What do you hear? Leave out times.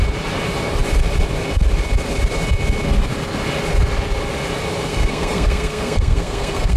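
Boeing 737 jet airliner's engines at takeoff thrust, a steady distant rumble with a thin whining tone. Gusts of wind buffet the microphone throughout, the loudest part of the sound.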